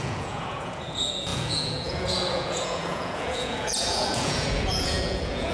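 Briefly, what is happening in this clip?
A basketball bouncing on a wooden court during a game, amid players' and spectators' voices, in a large reverberant sports hall.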